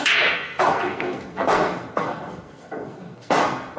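Pool break shot: the cue tip strikes the cue ball, then a loud sharp crack as it smashes into the rack. The scattered balls follow with a string of knocks off each other and the cushions, one more loud knock about three and a half seconds in.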